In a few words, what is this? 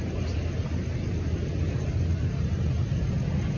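jet airliner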